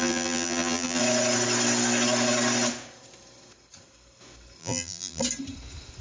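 The compressor's Craftsman "5 HP" electric motor running unloaded with its belt off, a steady hum that stops suddenly about two and a half seconds in. Two faint knocks follow a couple of seconds later.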